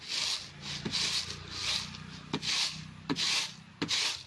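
Flattened rice (chira) being winnowed in a woven bamboo tray: rhythmic rasping swishes, about two a second, as the flakes slide and toss across the tray, with a few sharper taps of the tray.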